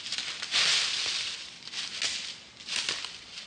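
Bursts of rustling and crackling with a few sharp snaps, the loudest about half a second in.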